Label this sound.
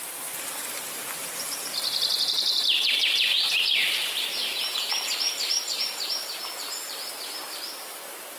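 songbird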